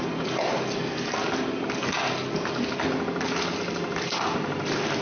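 A metal utensil stirring thick mayonnaise potato salad in a glass bowl: wet, squelching strokes with several sharper knocks against the bowl, the loudest a little under half a second in.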